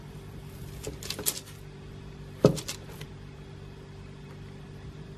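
Light taps of a long kitchen knife blade on a slab of pistachio turron as it is marked into bars, with one sharper metallic click about two seconds in. A steady low hum lies under it.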